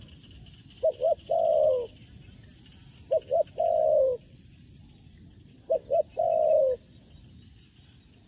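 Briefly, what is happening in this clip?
Spotted dove cooing: a long series of low coos in twos and threes, each note dropping slightly in pitch.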